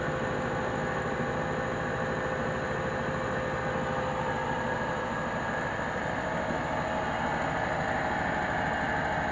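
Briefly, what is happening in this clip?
Mobile rice huller running steadily, its single-cylinder diesel engine driving the hulling machinery by belts while paddy is fed through and milled.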